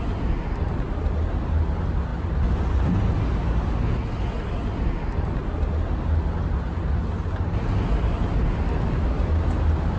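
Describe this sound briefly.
City street traffic: a steady rumble of passing and idling cars, with the voices of people around in the background.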